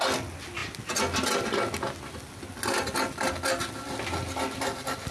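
Metal fork scraping across a comal, in several short bursts of quick scrapes, as it works under the edges of an egg cooked on a bed of salt to loosen it from the griddle.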